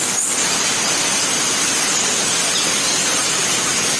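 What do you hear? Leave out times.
Rainforest ambience: a steady rushing hiss with a thin, high, unbroken whine over it. Birds call here and there.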